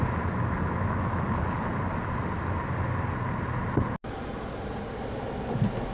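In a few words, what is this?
wind noise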